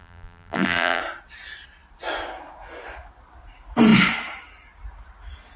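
A man breathing hard from exertion while lifting a barbell overhead: two loud, forceful exhalations about half a second in and again about three and a half seconds in, with a softer breath between.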